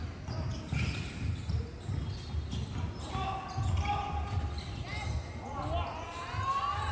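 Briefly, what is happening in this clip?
Basketball dribbled and bounced on a hardwood court during live play, echoing in a large sports hall. Indistinct shouts and chatter from players and courtside people run underneath.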